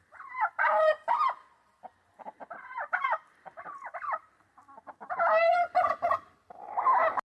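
Chickens clucking in short bursts of calls, loudest about half a second in and around five and a half seconds in; the sound cuts off abruptly near the end.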